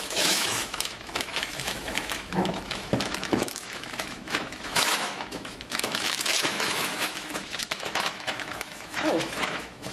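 Brown paper packaging rustling and crinkling as a parcel is torn open and handled, a dense run of crackles throughout.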